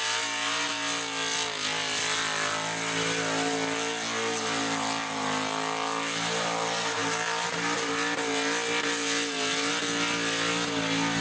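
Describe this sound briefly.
Car doing a burnout: its engine is held at high revs while the spinning tyres hiss, steady for long stretches with small rises and dips in pitch.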